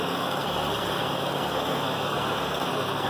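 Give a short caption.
Allis-Chalmers CA tractor's four-cylinder engine running steadily at idle, driving the hydraulic pump as the lift is worked.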